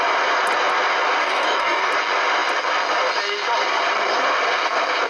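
Shogun CB radio receiving on the 11-metre band with the squelch open, giving a loud steady hiss of band noise from its speaker as the channel knob is stepped through the channels. A faint, broken voice from a distant station comes through the noise about halfway.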